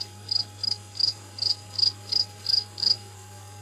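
A cricket chirping: about nine short chirps at one high pitch, roughly three a second, stopping about a second before the end, over a steady low hum.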